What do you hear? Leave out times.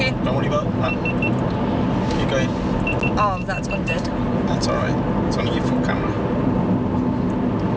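Steady engine and tyre noise heard inside a small car's cabin, cruising in fourth gear at dual-carriageway speed.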